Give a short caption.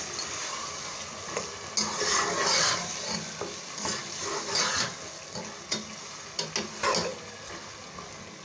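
Raw chicken pieces sizzling as they go into tomato masala frying in ghee in a pot.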